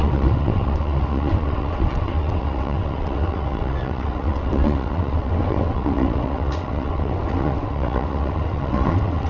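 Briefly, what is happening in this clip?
Sotetsu 12000 series electric train running steadily at speed, heard from inside the front car: a constant rumble of wheels on rail.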